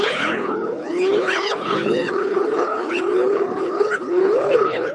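A noisy chorus of many overlapping wild animal calls: lionesses snarling and growling in a scuffle, with spotted hyenas whooping and giggling over them.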